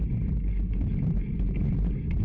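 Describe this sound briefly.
Handlebar-mounted camera on a moving bicycle picking up a loud, steady low rumble with sharp knocks and rattles from the bumps.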